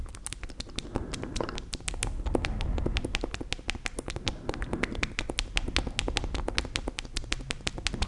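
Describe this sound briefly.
Close-up tongue and mouth sounds made right against a foam-covered handheld recorder's microphone: a dense, continuous run of rapid wet clicks.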